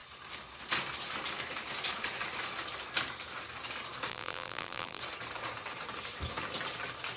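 Remote-control LEGO train running on plastic track: a steady, dense clicking rattle of its wheels and drive over the track, starting about half a second in.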